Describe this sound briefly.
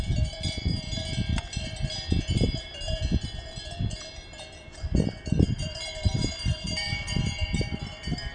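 Many cowbells on grazing cattle ringing together, a steady jangle of overlapping bell tones, with wind buffeting the microphone in repeated gusts.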